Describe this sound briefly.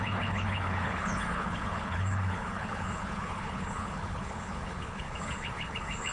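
Light road traffic: a low engine hum and tyre noise.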